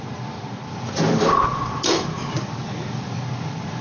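Utensils and cookware being handled in a commercial kitchen over a steady kitchen hum, with one sharp metallic clink about two seconds in.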